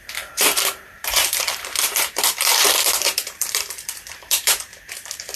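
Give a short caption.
Packaging of a set of under-eye patches being handled and opened by hand: irregular crinkling and rustling.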